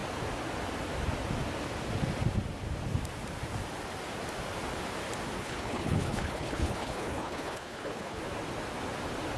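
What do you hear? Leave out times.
Steady rush of flowing river water.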